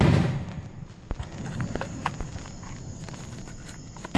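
Aerial fireworks shells bursting: two loud booms about four seconds apart, each echoing briefly, with fainter pops and crackles in between.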